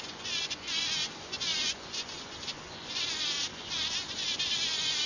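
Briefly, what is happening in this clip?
A bumblebee buzzing as it works in and out of rose blossoms.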